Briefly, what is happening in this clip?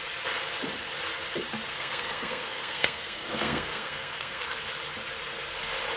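Chopped vegetables sizzling as they sauté in oil in a stainless steel pot, stirred with a wooden spoon that knocks against the pot now and then.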